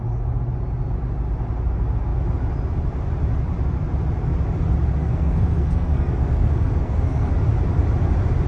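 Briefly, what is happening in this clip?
Road and wind noise heard inside a Tesla Model Y's cabin at speed, a steady low rumble.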